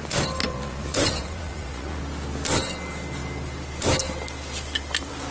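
A hammer tapping the end of a screwdriver seated in a seized, corroded carburettor screw to shock it loose. About seven sharp metallic taps at irregular intervals, some ringing briefly.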